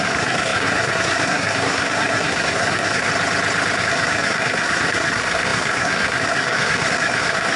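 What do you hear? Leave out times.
Tractor engine idling steadily, an even mechanical drone with no change in speed.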